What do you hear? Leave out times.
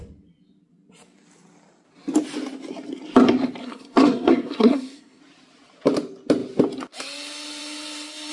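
Knocks and clatter of hard parts being handled.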